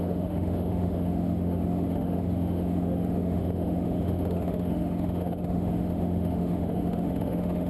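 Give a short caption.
Robinson R22 helicopter's piston engine and main rotor running steadily at flying speed, a loud, even hum with a strong low tone, heard from inside the small bubble cabin.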